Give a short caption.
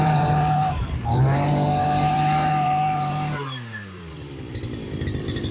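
A 44cc two-stroke 541-type brush cutter engine idling.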